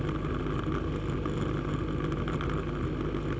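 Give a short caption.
Engine of a vehicle driving steadily along a street at moderate speed.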